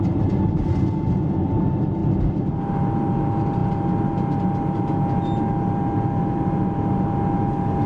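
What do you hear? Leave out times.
Boeing 777-300ER's GE90 turbofan engines at takeoff power, heard from inside the cabin.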